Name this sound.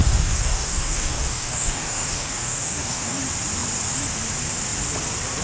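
dog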